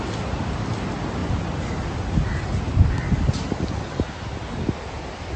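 Wind buffeting the microphone as a steady low rumble, with a few short thumps about halfway through.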